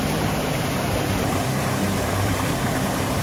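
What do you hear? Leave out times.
Small waterfall cascading over boulders: a steady, loud rush of falling and splashing water.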